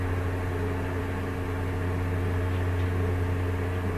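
Steady low hum with an even hiss: constant background noise of the room and recording, with no marked events.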